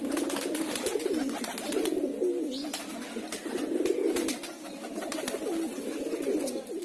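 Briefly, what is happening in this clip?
A flock of domestic pigeons cooing, many low overlapping calls with no break, and scattered short clicks among them.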